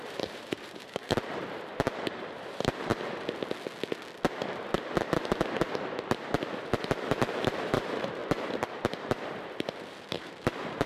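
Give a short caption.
Aerial fireworks firing and bursting in a rapid, unbroken barrage.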